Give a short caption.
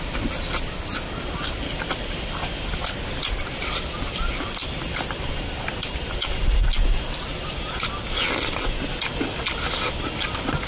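Close-up eating sounds.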